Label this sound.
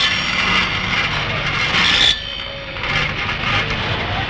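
metal saw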